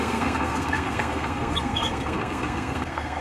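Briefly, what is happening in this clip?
Heavy diesel earthmoving machinery running steadily under load.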